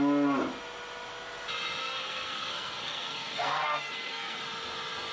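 A long, drawn-out animal call that rises in pitch and ends about half a second in, then a short honk from a white domestic goose about three and a half seconds in, over a faint steady hum.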